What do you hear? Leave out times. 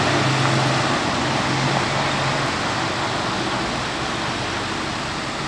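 Heavy vehicle engine running and working under load, its pitch rising and falling, with abrupt shifts in the surrounding noise.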